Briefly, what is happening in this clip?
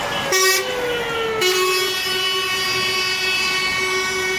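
Several vehicle horns, truck air horns among them, sounding together in long held blasts and shorter toots from a passing convoy of lorries.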